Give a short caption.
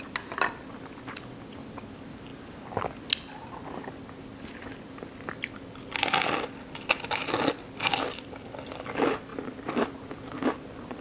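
Close-miked sounds of a person eating ramen noodles in broth: repeated slurps and chewing in several separate bouts, with small clicks between them, over a faint steady hum.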